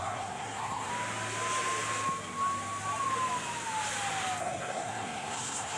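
Fire engine's siren in a slow wail: one tone climbing for about three and a half seconds, falling for under two, then climbing again near the end, over steady background noise.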